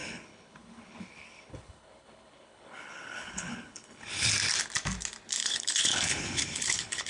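Foil Pokémon booster pack wrapper crinkling in the hands as it is handled and torn open, starting about four seconds in after a quiet stretch.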